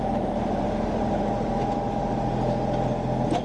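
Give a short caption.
Compact tractor engine running steadily while mowing.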